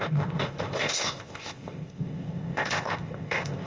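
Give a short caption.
Socket wrench working the 12 mm seat bolts of a motorcycle loose: a rapid run of light metallic clicks.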